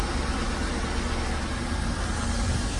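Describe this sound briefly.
Car driving along a road, heard from inside the cabin: a steady low rumble of engine and tyres.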